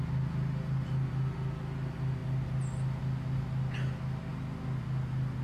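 An engine running steadily at idle, a low hum with a regular throb about three times a second.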